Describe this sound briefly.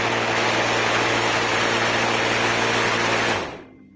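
Makita DLM431 36-volt cordless lawn mower's electric motor and blade starting up, spinning free without cutting.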